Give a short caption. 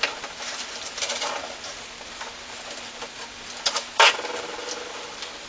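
Light handling noise from fitting motorcycle fork legs and clip-on handlebars into the yokes: faint scattered small clicks and taps.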